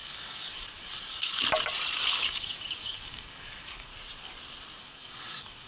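A bass is released back into the pond: a short burst of splashing and knocks about one and a half seconds in, then only faint outdoor ambience.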